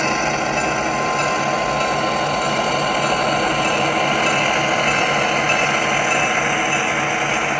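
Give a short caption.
HO scale model train running on the layout: a steady mechanical hum with a fine, rapid clatter, typical of a small locomotive motor, its gearing and wheels rolling over the track.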